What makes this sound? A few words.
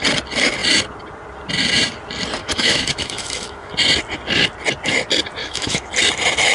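wood scraping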